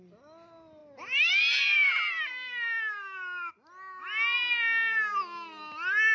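Domestic cats yowling at each other in a face-off, a threat display. A low steady moan swells about a second in into a loud yowl that falls in pitch, then a second long yowl about three and a half seconds in ends in a rising-and-falling wail.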